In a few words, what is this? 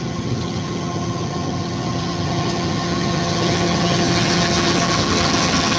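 freight train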